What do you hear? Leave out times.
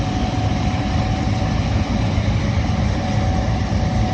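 Gleaner S67 combine harvester running steadily while harvesting soybeans: an even engine and machinery drone with a thin steady whine above it.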